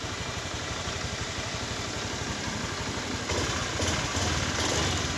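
Honda Beat FI scooter's single-cylinder four-stroke engine idling with a fast, even beat, running again now that its blown main fuse has been replaced. It swells louder twice, about three and a half and five seconds in.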